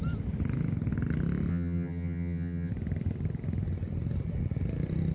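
SUV engine running under load as it climbs a soft sand dune, a steady low drone with some brief rattling about half a second to one and a half seconds in.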